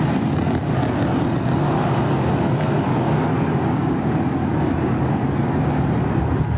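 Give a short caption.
Super Heavy booster's 33 Raptor engines igniting at liftoff.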